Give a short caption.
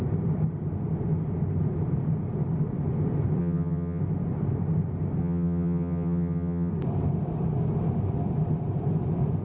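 Steady cabin noise of an Airbus A350-900 airliner in flight: an even rush and rumble with no speech.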